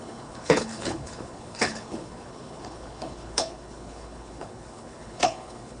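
Irregular sharp clicks and taps of a hand tool against the carburetor fittings of a small Briggs & Stratton overhead-valve engine as the carburetor is worked loose for removal, four of them louder than the rest.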